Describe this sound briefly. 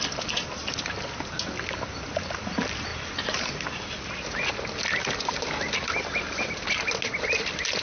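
Scattered short crackles, clicks and knocks over a steady low hiss, around a large steel pot of fish curry steaming over a wood fire.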